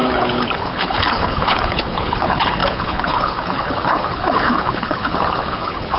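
Water splashing and sloshing as children swim and scoop water beside a small wooden boat in shallow water, with many small splashes and ticks scattered through.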